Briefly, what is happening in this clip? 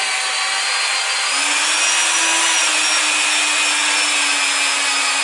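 Light handling and rubbing sounds.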